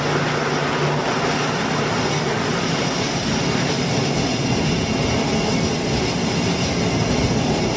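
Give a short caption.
E-2C Hawkeye's twin turboprop engines running at full power through a carrier catapult launch, a steady loud noise of engines and propellers.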